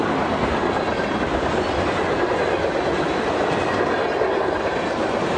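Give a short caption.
Freight train cars (tank cars, covered hoppers and boxcars) rolling past close by: a loud, steady stream of wheel noise with clickety-clack over the rail joints.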